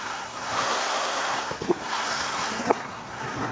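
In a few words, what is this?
skis on snow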